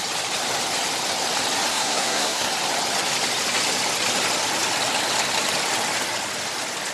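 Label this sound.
rain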